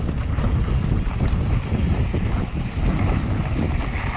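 Wind buffeting a mountain bike rider's action-camera microphone during a fast descent, over the rumble of knobby tyres on loose gravel.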